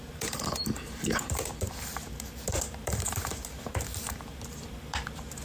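Typing on a computer keyboard: irregular keystrokes with pauses between bursts, a few key strikes much louder than the rest, the loudest about two and a half seconds in.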